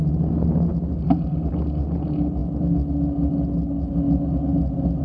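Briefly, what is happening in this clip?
Mountain bike rolling along a paved trail, heard through a handlebar-mounted camera: a steady low tyre hum whose pitch drifts slowly with riding speed, over a rumble of road vibration.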